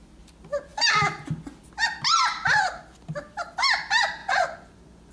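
Young Weimaraner puppy whimpering: a run of short high cries that rise and fall in pitch, in three bursts starting about half a second in.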